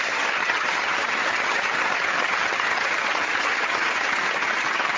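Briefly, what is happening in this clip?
Audience applauding loudly and steadily in a theatre hall.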